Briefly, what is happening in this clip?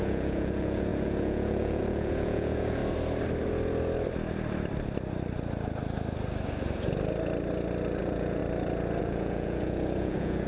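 Sodi go-kart engine running hard, heard from onboard the kart. Its pitch climbs slowly along the straights and falls back quickly a few times, as the driver lifts off for corners, before climbing again.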